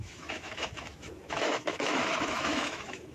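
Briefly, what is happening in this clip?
Dry pressed sand crumbled between the fingers.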